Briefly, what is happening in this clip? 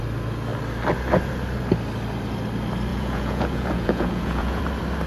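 Jeep Gladiator's 3.0-litre V6 EcoDiesel engine running low and steady as the truck crawls over rough dirt.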